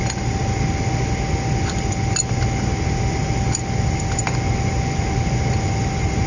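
Adjustable steel wrench clicking and clinking against the pipe fitting under a pressure pump controller as the fitting is tightened. There are a handful of sharp metal clicks at irregular moments, the loudest about two and a half and four seconds in, over a steady low hum.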